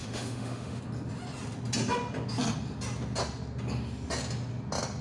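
Knocks, clicks and creaks from a seated leg extension machine as it is handled and sat on, over a steady low hum. The knocks come irregularly, about five of them in the second half.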